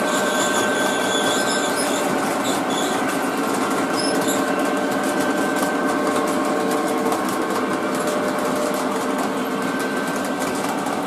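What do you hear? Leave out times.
O gauge three-rail model freight train of covered hopper cars rolling past.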